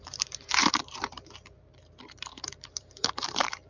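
Plastic cello pack wrapper crinkling and trading cards clicking against each other in gloved hands as a pack is torn open and the cards come out. It is a run of crisp crackles and clicks, loudest about a second in and again past three seconds.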